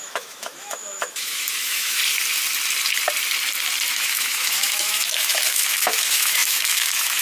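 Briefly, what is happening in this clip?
A knife taps on a plastic cutting board, chopping green onion.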